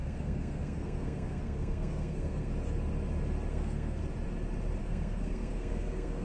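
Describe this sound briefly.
Scania CityWide 12LF CNG city bus driving at speed, heard from inside the passenger cabin: a steady low rumble of engine and road with faint whines that drift in pitch. Three brief sharp knocks or rattles stand out.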